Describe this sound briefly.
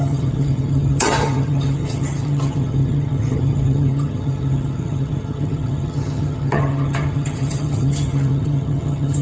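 An egg frying on a flat iron tawa: a steady electrical hum with a few sharp knocks as the egg is cracked and handled.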